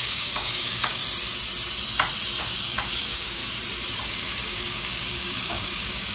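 Butter sizzling as it melts in a hot nonstick frying pan, stirred with a metal spoon that taps against the pan several times, mostly in the first three seconds.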